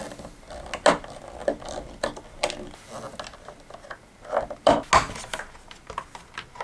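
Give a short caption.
Irregular clicks and light rattles of clear plastic model-kit parts being handled and fitted together on a transparent BMW boxer engine model, with a few short louder knocks.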